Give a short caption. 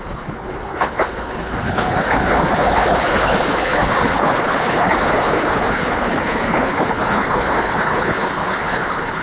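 Diesel multiple-unit trains running through a station at close range, with a steady engine hum over the rumble of wheels on the track.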